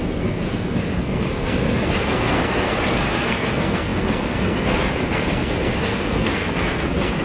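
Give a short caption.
Two trains passing each other on a steel truss railway bridge: a steady heavy rumble of wheels on rails with rapid clickety-clack over the rail joints.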